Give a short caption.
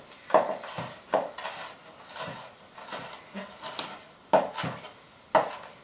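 Chef's knife chopping fresh parsley on a wooden cutting board: about a dozen irregular sharp knocks.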